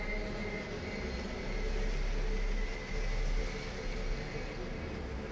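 A low, steady droning rumble with several sustained tones held over it: a dark ambient drone of horror-film underscore.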